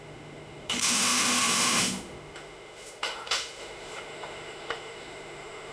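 A wire-feed welder laying one tack weld, a steady hiss about a second long that starts and cuts off sharply, tacking a steel shock-mount bracket onto an axle tube. A few light clicks follow.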